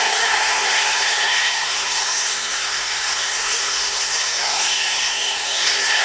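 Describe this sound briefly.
Hot air brush hair dryer, a duplicate of the Revlon One-Step, blowing steadily while styling hair. Its sound dulls and picks up again a few times.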